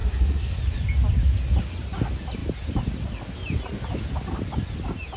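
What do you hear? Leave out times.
A flock of chickens clucking softly as they forage, with chicks giving short high peeps and scattered pecking and scratching in the dirt.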